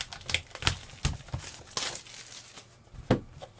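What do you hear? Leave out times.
Hands opening a small cardboard box and unwrapping the tissue paper around the hockey puck inside: irregular crinkling, tearing and rustling, with short knocks as the box is handled.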